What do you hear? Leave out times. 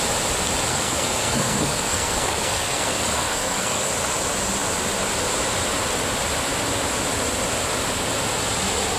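Large fountain's water jets splashing steadily into its pool.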